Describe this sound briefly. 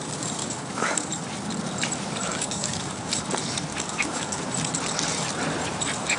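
A small Yorkshire terrier making play noises as it chases and bites at a broom swept over grass, with scattered brushing and rustling.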